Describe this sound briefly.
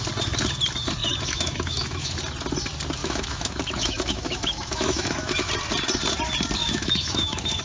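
A bowlful of Pekin ducklings feeding: many small ticks and scrabbles as bills peck feed and feet shuffle on the metal basin, with runs of quick, high peeps at one pitch several times.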